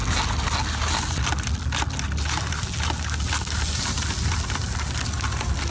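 Small paper fire crackling and hissing, with many short snaps, densest about two seconds in, over a steady low rumble.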